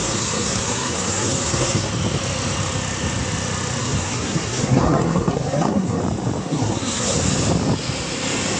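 Small motorcycle engine running while riding at road speed, with wind buffeting the microphone in gusts, strongest about halfway through and again near the end.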